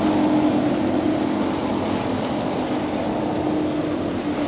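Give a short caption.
Outboard motors on center-console boats running through choppy inlet water, their drone shifting in pitch as different boats pass. Beneath them are constant wave wash and wind on the microphone, with a few sharp thumps.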